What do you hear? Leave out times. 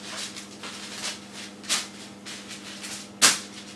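Rustling and light knocking from things being handled on a worktop.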